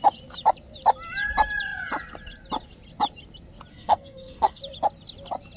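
Desi chickens: many quick, high chick peeps mixed with short hen clucks, and one longer drawn-out call about a second in.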